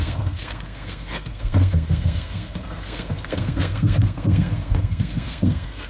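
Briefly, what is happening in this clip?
27-day-old Entlebucher puppies moving about, with irregular soft thumps and faint scratchy clicks.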